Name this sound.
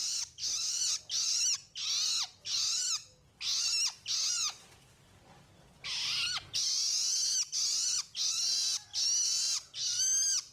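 shrike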